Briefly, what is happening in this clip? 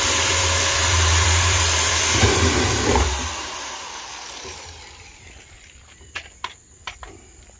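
Corded drill with a side handle boring through the wall of a plastic barrel.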